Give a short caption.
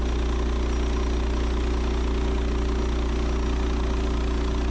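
Portable band sawmill's gas engine running steadily under a constant load, with the hiss of the band blade going through red oak.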